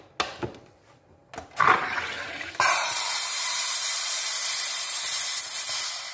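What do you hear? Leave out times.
A series of clicks and knocks as a plastic bottle is handled and fitted to a Drinkmate sparkling-water maker.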